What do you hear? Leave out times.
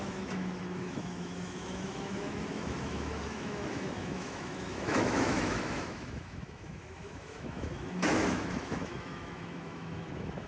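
Autocar front-loader garbage truck's engine revving up and down to drive the hydraulic arms as a dumpster is lifted over the cab, emptied and started back down. Four short, sharp air hisses cut in over the engine.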